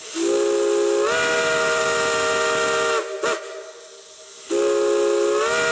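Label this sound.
steam whistle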